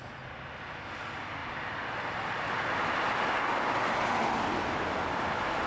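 Street traffic with a car passing close: its tyre and engine noise swells over a couple of seconds to a peak about three and a half seconds in, then holds.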